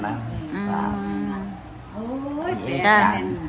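A woman's voice making drawn-out sounds rather than words: a steady held hum about half a second in, then a rising, wavering wail near the end.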